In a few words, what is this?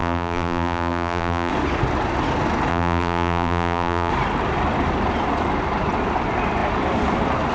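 fire engine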